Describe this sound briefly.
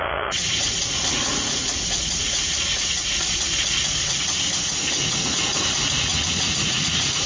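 Stuart Models Victoria horizontal mill engine, a model steam engine, running steadily with a rapid, even beat of its moving parts.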